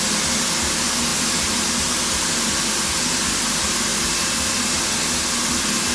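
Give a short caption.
Bosch PFS 3000-2 paint spray system running steadily while spraying wall paint: the base unit's turbine blower pushes air down the hose to the gun, giving a steady rushing hiss with a few faint held tones.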